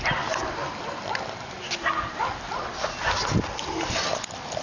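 Boston terriers on leashes making short, scattered dog sounds, small whines and vocal noises, with a few light clicks between them.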